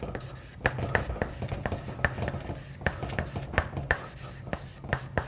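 Chalk writing on a blackboard: a run of short, irregular taps and scratches as letters are written.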